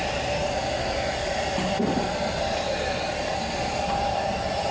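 A machine running with a steady drone, with a brief knock about two seconds in.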